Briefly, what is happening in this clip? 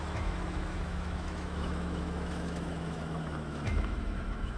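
A vehicle engine running steadily.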